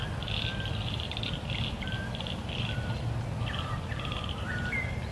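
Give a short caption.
Outdoor ambience of many birds chirping together: a dense, continuous high twittering with scattered lower calls, over a steady low background noise.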